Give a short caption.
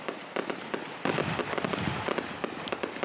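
Strings of firecrackers hanging from a tethered balloon going off in a rapid, continuous crackle of bangs.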